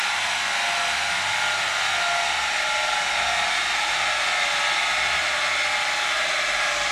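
Vauxhall Vectra 1.9 CDTI four-cylinder turbodiesel, fitted with a hybrid turbo and no catalysts, running at low revs on a rolling road. A steady loud rushing noise sits over the engine, with no rise in revs.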